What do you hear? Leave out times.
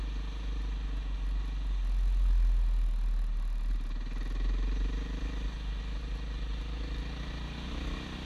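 Dirt bike engine running as it is ridden along a dirt trail, its note rising and falling with the throttle, under a heavy low rumble of wind on the camera's microphone.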